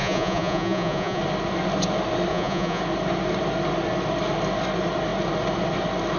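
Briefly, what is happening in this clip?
Small plastic building bricks being handled and pressed together.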